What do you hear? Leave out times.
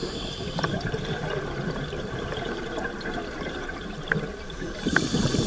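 Scuba diver breathing through a regulator underwater.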